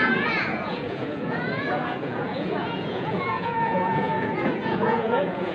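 Spectators chattering in a crowd, with children's voices close by, several voices overlapping.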